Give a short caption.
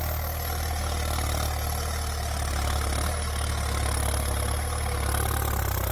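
Kubota M8808 tractor's turbocharged four-cylinder diesel engine running under load as the tractor pushes soil with a front dozer blade. A steady deep engine drone is topped by a high whistle that wavers up and down throughout, the sound of the newly fitted turbo.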